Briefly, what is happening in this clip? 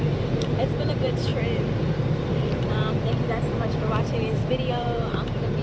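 Steady low rumble of an airliner cabin, with voices talking over it.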